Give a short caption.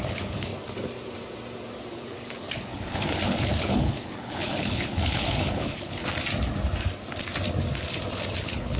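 Vacuum cleaner running as its nozzle sucks up small hard trinkets (buttons, beads, coins, game tiles), which rattle and clatter up the tube in dense clicks.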